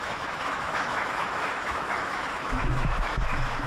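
Audience applauding steadily, tapering off near the end, with a few low thumps about three seconds in.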